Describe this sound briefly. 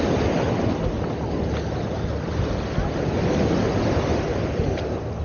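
Small surf breaking and washing up on a sandy beach, a steady rushing that swells and eases, with wind buffeting the microphone.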